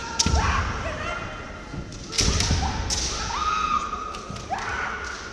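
Kendo fighters' kiai shouts, drawn-out and sliding in pitch, with two bursts of sharp bamboo shinai clacks and heavy foot stamps on the wooden sports-hall floor, about a second and one and a half seconds in, ringing in the hall's echo.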